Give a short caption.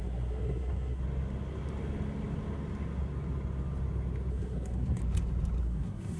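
Ford Mondeo TDCi diesel engine and drivetrain heard from inside the cabin while driving slowly, with a deep rumble that comes and goes in long stretches as the revs change. This is the noise on changing down gears that the owner suspects comes from a worn dual-mass flywheel or a clutch release bearing.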